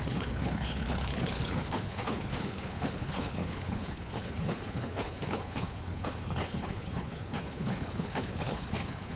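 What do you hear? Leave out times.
Diesel-hauled passenger train passing at close range.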